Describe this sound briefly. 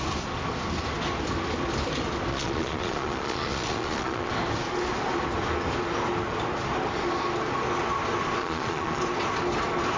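Funicular car running through its tunnel, heard from the cab: a steady rumble of wheels on rail, with a steady whine and scattered clicks. It grows slightly louder.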